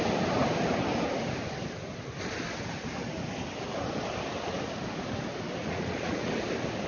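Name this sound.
ocean waves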